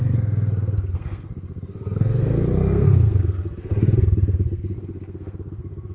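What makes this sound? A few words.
motorcycle engine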